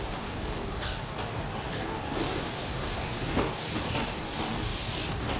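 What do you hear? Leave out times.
Steady kitchen noise from a wok station, the gas burner and extraction fan running.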